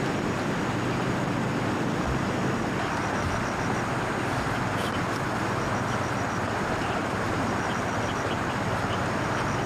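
Steady rush of a flowing river. Insects chirp in short rapid trills now and then.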